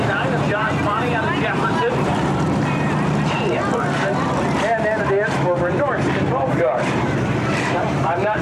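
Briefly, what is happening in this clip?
A field of hobby stock race cars' engines running steadily at low speed as the pack rolls around together, with people's voices over them.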